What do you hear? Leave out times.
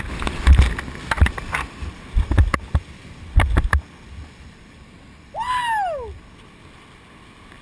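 Whitewater rapids rushing steadily around a kayak, heard from the boat.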